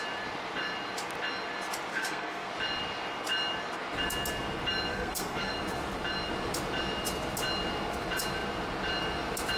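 A locomotive moving slowly through a rail yard with its bell ringing, about two strokes a second. A low rumble of the train joins about three and a half seconds in.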